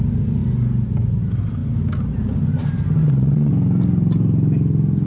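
An engine running steadily at idle, rising slightly about three seconds in, with a few light clicks over it.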